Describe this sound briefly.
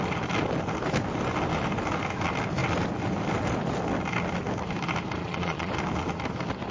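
Steady wind rush over the microphone of a camera on a moving bicycle, mixed with road noise from the tyres on tarmac.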